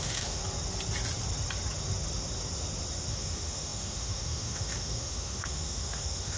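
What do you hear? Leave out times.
Steady chorus of insects with crickets, a continuous high shrill, over a low rumble. A few brief clicks from handling a muzzleloading shotgun stand out.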